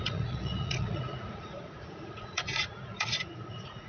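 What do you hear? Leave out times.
A metal spoon clinking and scraping against a plate of rice during eating: several sharp clinks at irregular intervals, with chewing noises between them.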